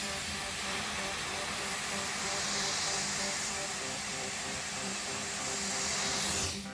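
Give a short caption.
Vapor Rino dry vapor steam cleaner blowing steam through its large floor brush into carpet.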